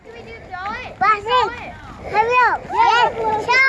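A toddler's voice: a string of about five high-pitched, wordless calls and squeals, each rising and falling, the loudest near the end.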